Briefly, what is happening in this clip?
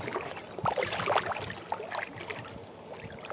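Kayak paddle strokes.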